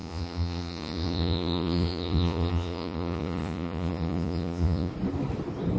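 Low rumbling outdoor background noise with faint, high bird chirps: a quick run of chirps about a second in and another near the end.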